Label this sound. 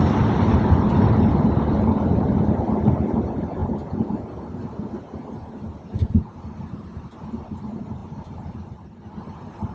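car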